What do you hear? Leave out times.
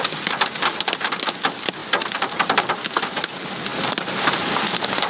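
Torrential rain and hail pelting a vehicle's windshield and roof, heard from inside the cabin: a dense, steady rattle of countless small impacts.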